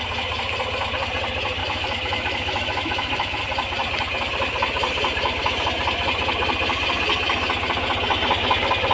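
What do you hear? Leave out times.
Eicher tractor's diesel engine running steadily while pulling a plough through the soil.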